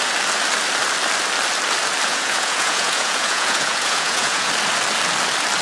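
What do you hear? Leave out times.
Studio audience applauding, a long, steady round of clapping from a large crowd.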